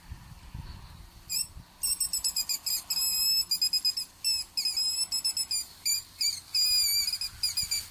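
Wolfers harp predator call blown as fox bait: a fast run of short, high squeaks and longer wavering squeals, starting about one and a half seconds in and stopping near the end.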